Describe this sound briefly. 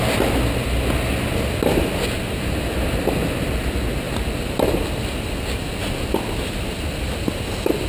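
Tennis rally on a clay court.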